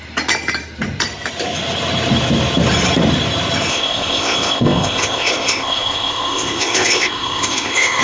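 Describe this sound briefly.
Quick metallic clinks of a hammer striking cast-iron cylinder sleeve castings.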